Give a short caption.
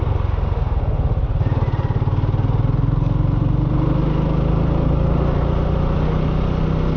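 Motorcycle engine running steadily while riding, with road and wind noise.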